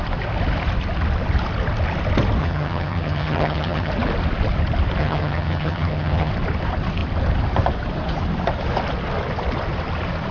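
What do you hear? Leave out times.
Water rushing and splashing along the hull of a small sailboat under way, with wind buffeting the microphone in a steady low rumble.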